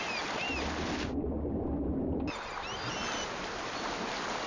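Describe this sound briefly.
Shallow river water rushing and splashing around a wading brown bear, with gulls calling repeatedly in short, arched cries.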